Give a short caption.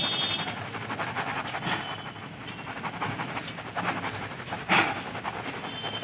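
Red pen scratching faintly on paper in quick back-and-forth hatching strokes.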